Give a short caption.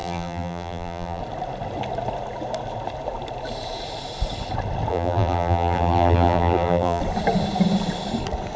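Underwater sound of scuba breathing.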